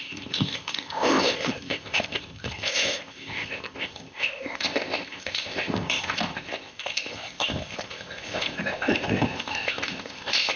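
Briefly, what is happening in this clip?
Eating by hand at close range: chewing and mouth noises, with scattered small clicks and knocks of fingers and food against a ceramic bowl and plate.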